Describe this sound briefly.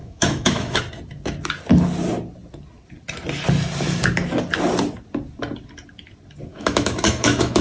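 Handling noises of a product box being unpacked.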